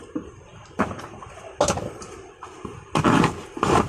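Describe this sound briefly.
Coconut meat being pried out of halved coconut shells for copra with a sharp prying tool: irregular sharp cracks and scraping strokes in clusters.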